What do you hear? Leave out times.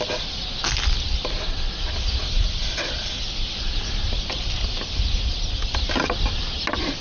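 Chef's knife cutting a red pepper on a wooden cutting board: irregular sharp taps of the blade against the board, over a steady high hiss.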